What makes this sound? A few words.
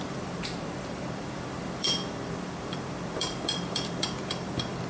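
tabletop objects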